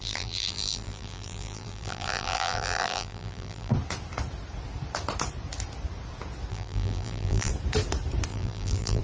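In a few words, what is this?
steak sizzling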